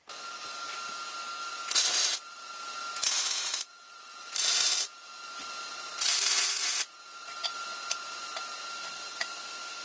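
Wire-feed welder arc crackling in five short bursts as it welds a steel plate onto a steel tube. A steady hiss with a faint whine runs beneath the bursts.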